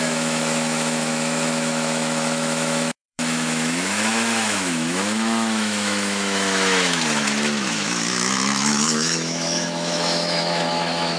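Hyundai i20 WRC rally car's turbocharged four-cylinder engine running at a steady idle. About halfway through, the revs swing down and back up twice, then settle to a steady idle again.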